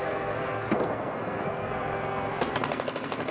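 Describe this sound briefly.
Rapid, continuous popping of several paintball markers firing, with voices shouting at times over the shots.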